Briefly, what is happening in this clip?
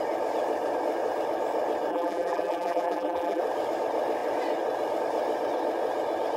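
Radio-controlled dump trucks running, a steady unchanging mechanical sound.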